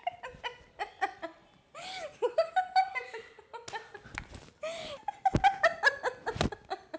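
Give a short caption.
A woman and a man laughing hard together in fits of giggles.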